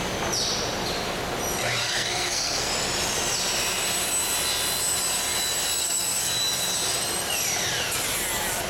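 A power tool on a workshop floor spins up with a rising whine about two seconds in, runs steadily, then winds down with falling whines near the end, over a steady machinery din.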